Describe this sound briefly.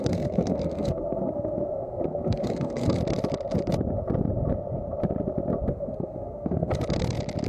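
Bicycle rolling fast over the wooden plank deck of a trestle: a loud, steady rumble and rattle of tyres and frame over the boards.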